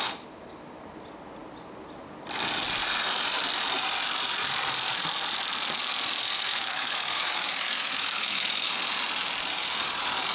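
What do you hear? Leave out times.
Small electric motor and gears of a vintage Rivarossi model tram whirring steadily as it runs along the track.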